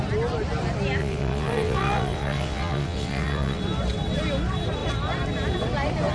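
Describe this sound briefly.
Street crowd babble: many people talking at once, no single voice standing out, over a steady low rumble.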